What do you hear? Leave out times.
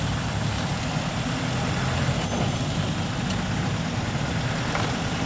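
Car engine and road noise heard from inside the cabin while driving in dense city traffic: a steady low rumble.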